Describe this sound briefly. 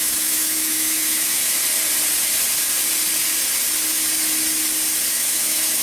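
Hightex S700 hot air welding machine running.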